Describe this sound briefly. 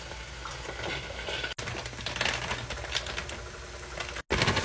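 Cubes of steak sizzling on a hot flat-top griddle, with metal tongs clicking and scraping as they are turned.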